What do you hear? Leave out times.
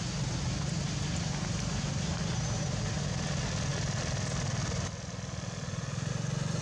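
Road traffic: a steady engine hum.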